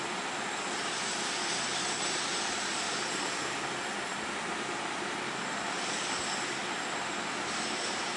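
Steady, even background hiss at a constant level, with no distinct sounds standing out.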